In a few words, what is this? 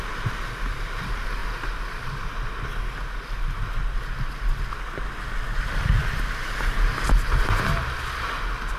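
river rapids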